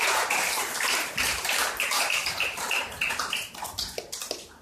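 Audience applauding, dense at first, then thinning to scattered single claps before stopping near the end.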